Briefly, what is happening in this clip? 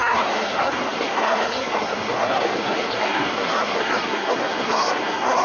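Arctic fox pups squeaking and yelping in short, scattered calls as they tussle over a northern fulmar carcass, over a steady hiss.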